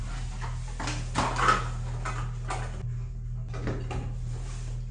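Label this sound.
cordless drill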